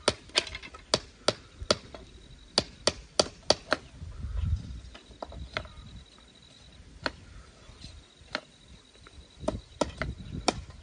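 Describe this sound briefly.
Tool chopping at wood or bamboo.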